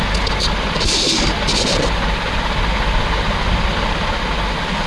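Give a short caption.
Green chillies and whole spices sizzling in hot oil in an aluminium pot while a metal slotted spoon stirs them.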